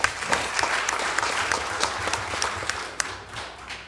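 Audience applauding: a dense patter of many hands clapping that starts at once and dies away near the end.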